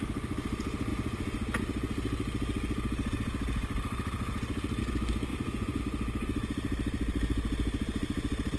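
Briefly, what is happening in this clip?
ATV engine running steadily while riding over rough ground.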